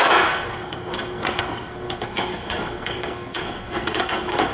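Light, irregular metallic clicks of a 4 mm T-handle Allen wrench working the Allen bolts out of a motorcycle's fairing panels. One sharper, louder clack comes just after the start.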